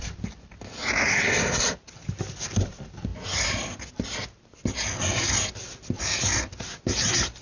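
Scribbling on paper: short scratchy drawing strokes with brief pauses between them.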